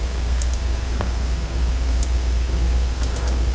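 A few faint, scattered computer mouse clicks over a steady low hum.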